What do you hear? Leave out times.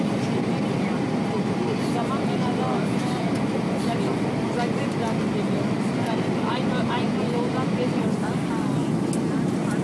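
Steady cabin noise of an Airbus A320 on approach, heard from a window seat over the wing: the engines and rushing air make an even roar.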